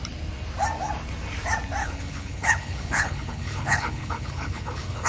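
A dog barking in a string of short, fairly faint barks, some coming in quick pairs, over a steady low hum.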